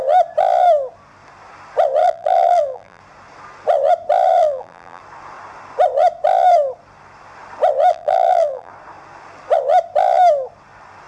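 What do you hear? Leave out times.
Spotted dove cooing in the fast, insistent 'thúc gù' style.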